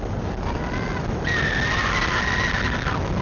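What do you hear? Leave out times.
Millennium Force steel roller coaster train running along its track: a steady rumble and rush of wind, with riders letting out several long, held screams.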